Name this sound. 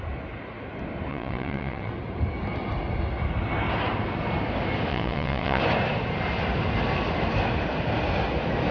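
jet airliner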